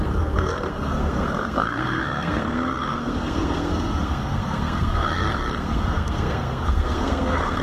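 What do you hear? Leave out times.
Motocross bike engine revving up and down over and over.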